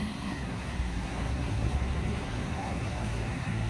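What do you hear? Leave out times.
Caterpillar 312 tracked excavator's diesel engine running steadily as it digs soil and swings to load a dump truck.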